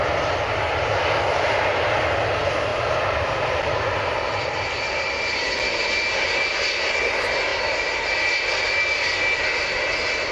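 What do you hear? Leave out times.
Jet engines of airliners taxiing past: a broad rush with a steady high turbofan whine.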